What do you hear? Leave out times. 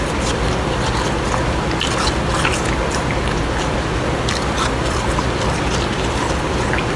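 Blended bag ice being bitten and chewed: irregular crisp crunches and crackles.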